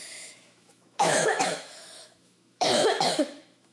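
A girl coughing, two loud harsh coughs about a second and a half apart.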